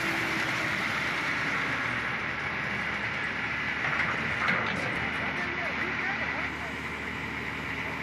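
Diesel engine of a heavy-haul tractor unit running steadily under load as it slowly pulls an oversized cargo on a multi-axle trailer, with a continuous road and traffic hum.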